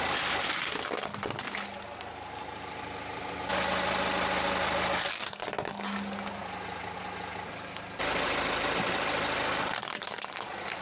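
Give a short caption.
Car engine running as the car rolls slowly over plastic toys on concrete.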